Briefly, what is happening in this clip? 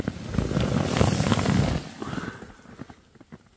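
Rustling and crinkling of tent and sleeping-bag fabric being handled and moved against, full of small crackles, in two spells with a quieter gap between.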